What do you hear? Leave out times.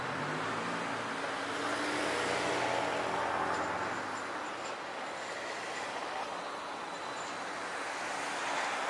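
Battery-electric Brookville Liberty streetcar rolling past at low speed amid street traffic.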